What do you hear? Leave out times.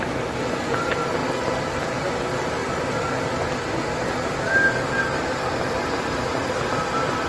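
Pot of beef and vegetable soup simmering: a steady hiss with soft bubbling and scattered small pops.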